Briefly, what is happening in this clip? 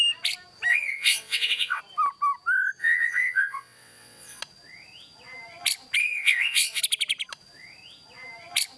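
White-rumped shama singing loudly in bursts: quick whistled notes that glide up and down, mixed with rapid-fire chattering trills, with short pauses between phrases.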